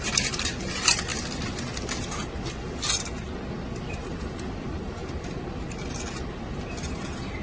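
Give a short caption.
Steady low rumble of a car's cabin.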